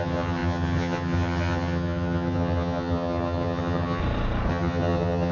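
ATV engine running steadily under way on a gravel trail, with tyre and trail noise. Its low note drops a little about halfway through.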